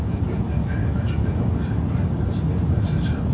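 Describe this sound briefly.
Steady low rumble of outdoor background noise, with a few faint soft clicks.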